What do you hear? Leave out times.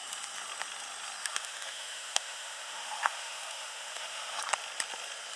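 Sausage slices on skewers sizzling over campfire embers: a faint steady hiss with a thin high-pitched squeaking whine running through it, and scattered crackling pops from the coals.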